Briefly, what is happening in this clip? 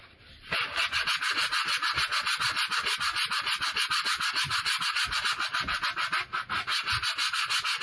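Hand sanding of a new wooden axe handle with a folded sheet of sandpaper.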